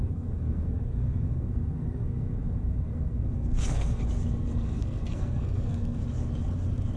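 A steady low rumble with a faint steady hum underneath, and a brief rustle of handling about three and a half seconds in, followed by a few faint clicks.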